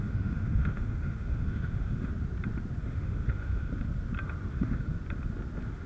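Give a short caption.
Low rumbling wind noise on a camera microphone moving over pavement, with a faint steady high whine and scattered light clicks.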